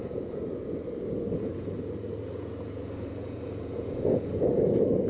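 Suzuki GS500E parallel-twin engine running at low revs under a low wind rumble in the helmet, as the motorcycle rolls slowly. The rumble swells briefly about four seconds in.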